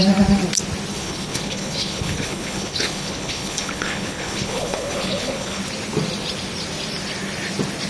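A goat bleats once, briefly, followed by a single sharp click; the rest is faint and quiet.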